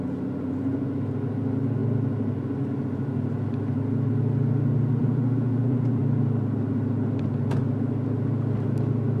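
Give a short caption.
Dodge Magnum R/T's 5.7 HEMI V8 through a Flowmaster American Thunder exhaust, heard from inside the cabin with the windows down while driving in town.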